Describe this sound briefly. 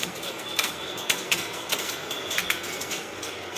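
A roomful of desktop computer keyboards being typed on at once: a dense, continuous clatter of overlapping keystrokes.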